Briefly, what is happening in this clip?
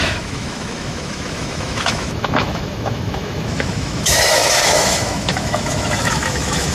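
Rain on a tent's fabric under handling of a camping gas stove and kettle.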